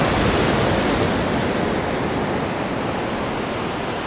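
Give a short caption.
Ocean surf: a steady rushing wash of breaking waves and foam that swells louder and eases off in slow surges.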